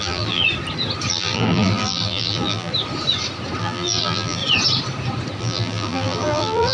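Chicks peeping: many short, high, falling peeps, several a second. There is a single dull knock about one and a half seconds in.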